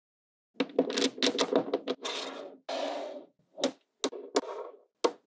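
Small magnetic balls clicking as they snap together: a quick run of clicks, then a short rattling rustle, then a few single sharp clicks.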